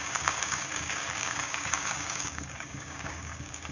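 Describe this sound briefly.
Boiled noodles and vegetables sizzling in a hot metal kadhai over a high gas flame.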